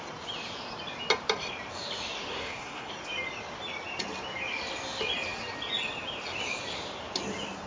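Small birds chirping steadily in the background, with a few sharp metallic clicks of a wrench and lock nut being worked on a brake chamber's threaded push rod.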